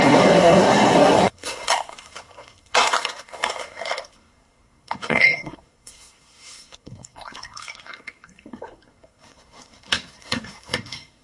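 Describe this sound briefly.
Handheld butane kitchen torch burning with a loud, steady hiss as its flame caramelises sugar on halved bananas.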